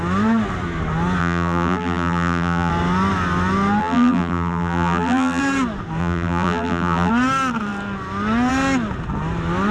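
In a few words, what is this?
snowmobile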